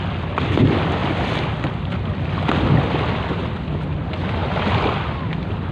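Wind buffeting the microphone over the wash of sea water against a concrete seawall, with a couple of short knocks about a second in and near three seconds in.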